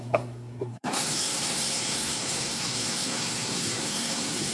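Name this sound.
hiss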